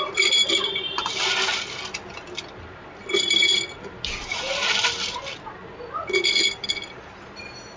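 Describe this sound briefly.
Dried, crisp chana dal badis dropped by the handful into a container jar.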